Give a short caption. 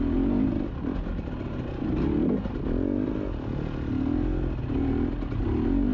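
KTM enduro motorcycle engine revving up and down over and over as it is ridden hard off-road.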